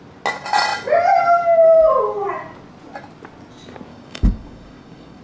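A dog howls once, a drawn-out call of about two seconds that slides down in pitch, typical of an Alaskan malamute's howl. At the start a steel pet bowl clinks as it is set down on paving stones, and there is a dull thump near the end.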